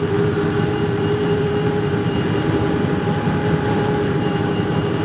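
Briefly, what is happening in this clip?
Krone Big X 850 self-propelled forage harvester running under load as it chops maize: a steady machine sound with several held tones.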